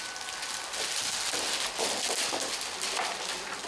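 Audience applause, a dense patter of many hands clapping that swells after about a second.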